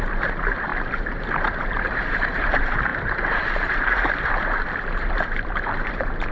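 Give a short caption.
Sea water sloshing and splashing close around a surfboard as it is paddled by hand: a steady wash of water with fine splashes.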